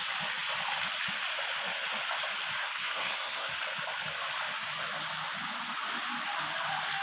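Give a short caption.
Water gushing steadily and splashing into a crowded fish pond, a continuous even rush.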